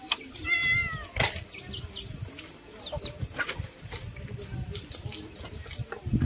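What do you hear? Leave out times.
A chicken calling.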